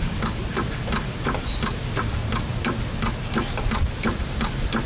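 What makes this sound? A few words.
floor jack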